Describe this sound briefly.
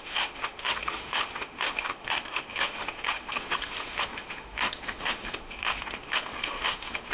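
Close-miked eating sounds: a rapid run of wet chewing and mouth clicks from someone eating gan-jjajang noodles and rice.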